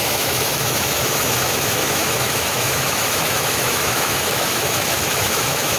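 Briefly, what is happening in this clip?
Mountain stream rushing over rocks and spilling in small cascades into a shallow pool: a steady, even rush of water.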